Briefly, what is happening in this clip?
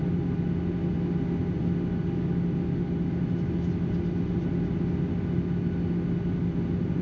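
Jet airliner cabin noise in flight.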